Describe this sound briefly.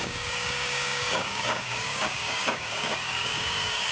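Corded electric pole chainsaw running with a high motor whine, its pitch dipping briefly each time the chain bites into the clamped denim jacket.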